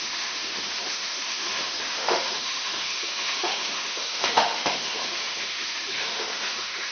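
Breaded pork cutlets deep-frying in a pan of oil, a steady sizzling hiss, the cutlets already deep brown. A few short taps of metal tongs sound over it, the loudest about four and a half seconds in.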